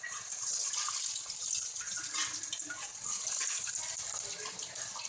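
Breadcrumb-coated chicken drumsticks deep-frying in hot oil in a wok: a steady crackling sizzle of fine pops, with a single knock near the end.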